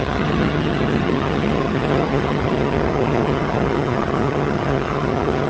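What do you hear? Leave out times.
Ocean surf breaking and washing ashore: a steady, even rushing noise.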